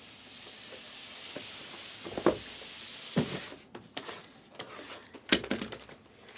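Plastic shrink wrap on a sealed trading-card hobby box being slit with a cutter: a steady scraping hiss for about three and a half seconds, then crinkling of the wrap with a few sharp clicks and taps.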